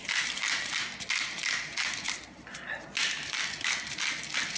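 Hand-twisted pepper grinder cracking black peppercorns: a run of short crunching strokes, about three a second, with a short break about halfway.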